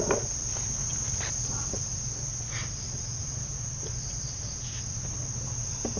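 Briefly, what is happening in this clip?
Insect chorus chirring steadily at a high pitch, with a few faint scrapes and ticks from digging in soil.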